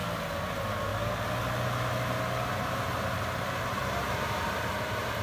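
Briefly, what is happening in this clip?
Kubota M6040SU tractor's diesel engine running steadily under load as it pulls a rotary tiller through flooded paddy mud, with a held whining tone over the engine note.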